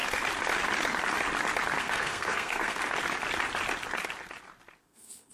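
Applause: many hands clapping in a dense patter that fades out a little before the end.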